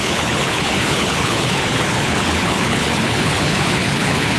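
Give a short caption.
Strong storm wind blowing hard and steadily, a continuous loud rushing noise with a fluttering low rumble from the wind buffeting the microphone.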